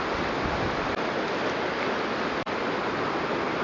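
Fast river rapids rushing steadily over rocks, close up, with a momentary break about two and a half seconds in.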